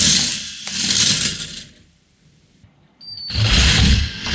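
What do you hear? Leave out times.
A K'nex roller coaster train launched by a homemade linear synchronous motor. A short high whine from the powered coils comes first.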